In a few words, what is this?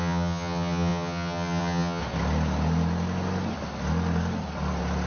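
SUV engine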